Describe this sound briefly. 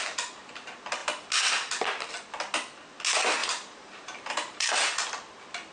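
Toy card launcher (basic Bá Vương Xạ Thủ model) firing cards one at a time.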